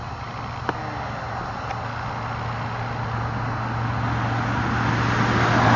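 Road traffic: a vehicle approaching on the highway, its noise rising steadily over the last few seconds, over a steady low hum. A single faint click about a second in.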